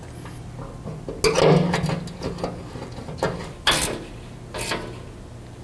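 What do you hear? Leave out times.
Socket ratchet and wrench tightening door-bracket bolts fully: scattered ratchet clicks and metal tool clinks, irregularly spaced.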